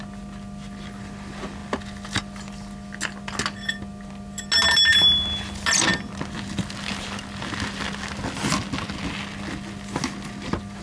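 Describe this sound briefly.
Steel parts and welding gear being handled against a steel loader bucket.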